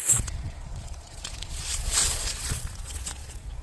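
Footsteps and rustling through dry grass and brush, with many small crackles over a steady low rumble; the rustling swells about two seconds in.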